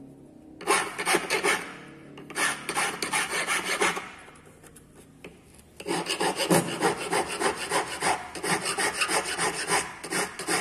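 Steel hand file rasping across a 16k gold ring in quick back-and-forth strokes. Two short spells of filing in the first half, then a longer unbroken run from about halfway through.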